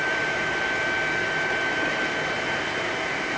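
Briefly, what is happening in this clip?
Kintetsu 8000 series electric train running at speed, heard from inside the car: steady running noise with a high whine that wavers slightly in pitch.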